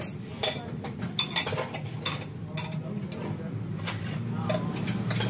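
Metal pot lid clicking and clinking irregularly on a covered, simmering pot of fish stew, over a steady low hum.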